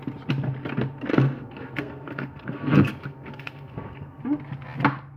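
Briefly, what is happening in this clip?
Plastic clicks and knocks as the Hisense no-frost freezer's rear cover panel is fitted back over the evaporator and screwed down.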